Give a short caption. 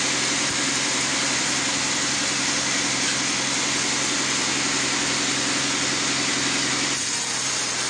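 Log band saw running steadily and cutting through a teak log, a constant motor hum under a high sawing hiss.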